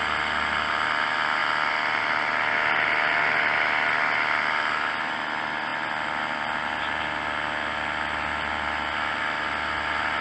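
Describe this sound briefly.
Tandem paramotor's engine and propeller running steadily in flight. The sound swells slightly.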